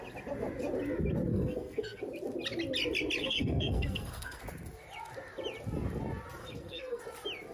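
Chickens clucking in a few low bursts. Short, high chirps from small birds run throughout, with a quick flurry of chirps about three seconds in.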